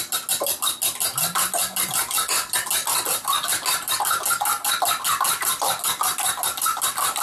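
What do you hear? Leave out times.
Eggs being beaten with a fork in a bowl: the fork clicks rapidly and evenly against the bowl, growing a little louder as it goes.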